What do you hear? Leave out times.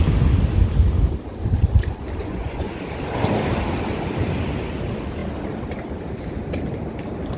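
Small sea waves washing and lapping against a concrete seawall and breakwater blocks.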